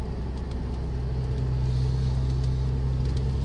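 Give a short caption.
Steady low drone of a car's engine and tyres on the road, heard from inside the cabin while driving.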